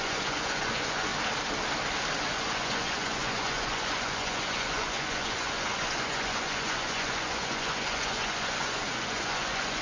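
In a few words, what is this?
rain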